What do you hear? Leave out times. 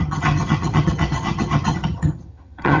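A fine hand file rasping in quick, even strokes at a pocket-watch case ring, cutting the slot for the winding lever.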